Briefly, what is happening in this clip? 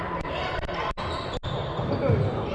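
Court sounds of an indoor ultimate frisbee game in a large, echoing sports hall.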